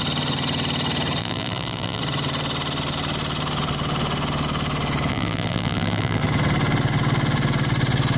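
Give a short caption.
High-pressure (10,000 PSI) hydraulic pump switched on and running steadily, a constant hum under a loud hiss. It is barely building pressure, under about 100 PSI, as the fluid leaks freely past the nipple cups.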